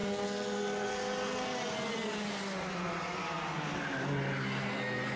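Several go-kart engines running hard on track, more than one heard at once. Their pitches rise and fall as the karts accelerate and slow for corners and pass by.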